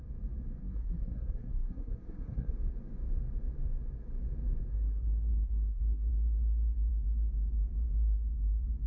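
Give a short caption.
Steady low rumble of a vehicle driving slowly on a dirt track, engine and tyre noise heard from inside the cabin.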